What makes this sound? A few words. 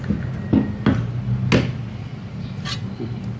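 spot welder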